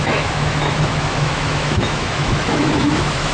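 Mountain coaster sled running on its metal rail while hauled slowly uphill: a steady low hum with a few sharp clicks from the track.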